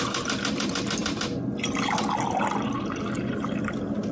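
Liquid poured from one glass beaker into another, a quick run of small splashes for the first second and a half, then a softer trickle.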